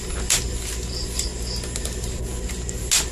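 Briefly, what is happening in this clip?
Scissors snipping at the tape on a cardboard box.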